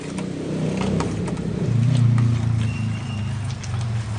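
A motor vehicle's engine hums low, growing louder about two seconds in and then easing off. Faint clinks of a metal spoon stirring liquid in a stainless steel pot sound over it.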